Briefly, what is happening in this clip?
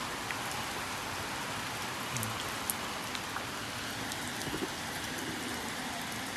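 Steady rain falling, with scattered sharp raindrop ticks.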